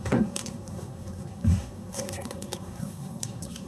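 A stack of trading cards handled in gloved hands: a few faint clicks and ticks of card edges, the sharpest about a third of a second in.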